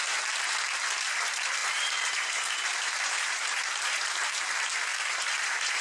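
Audience applauding, a dense, steady wash of clapping.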